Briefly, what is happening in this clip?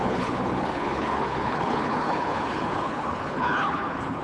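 Street traffic: a steady hum of passing cars.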